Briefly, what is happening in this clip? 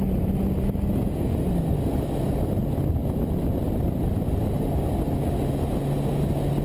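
BMW E36 318i's four-cylinder engine heard from inside the car during an autocross run.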